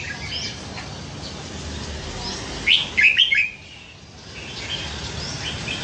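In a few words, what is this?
bulbul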